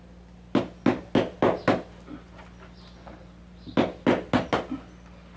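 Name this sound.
flower pot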